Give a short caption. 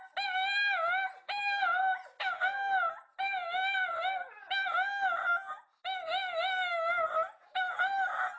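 Small black-and-tan dog howling.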